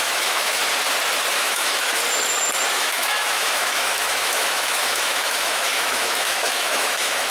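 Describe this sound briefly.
Steady rain on a glass window: an even hiss with irregular sharper drops tapping through it.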